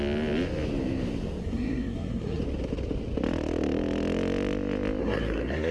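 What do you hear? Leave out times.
Yamaha 250F four-stroke single-cylinder dirt bike engine ridden hard, its revs climbing and falling again and again with throttle and gear changes.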